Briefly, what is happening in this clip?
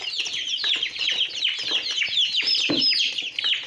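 A crowd of domestic ducklings peeping without pause: many short, shrill peeps overlapping, from ducklings mobbing a dish of raw meat scraps.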